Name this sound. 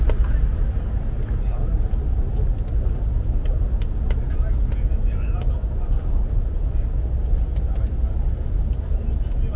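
wood fire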